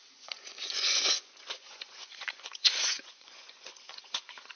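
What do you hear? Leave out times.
Close-up chewing and biting of bibimbap with crunchy seasoned greens, amid scattered small clicks.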